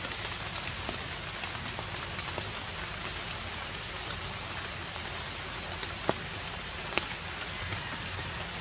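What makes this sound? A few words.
ambient noise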